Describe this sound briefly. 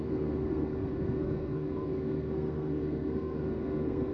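Steady cabin drone of a Boeing 737's turbofan engines heard from a window seat during the climb.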